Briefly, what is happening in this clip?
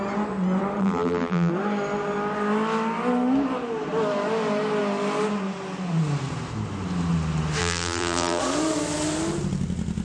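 Rally car's engine revving hard as it is driven around on tarmac, pitch rising and dropping repeatedly with the throttle and gear changes.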